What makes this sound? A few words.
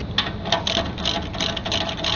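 ratchet wrench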